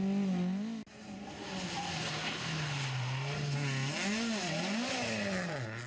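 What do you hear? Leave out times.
Rally car engines at high revs passing on a special stage, with gravel and tyre noise.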